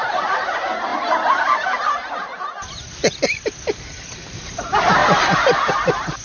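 A man giggling and snickering in short runs of quick laughs, one about two and a half seconds in and a longer one near the end.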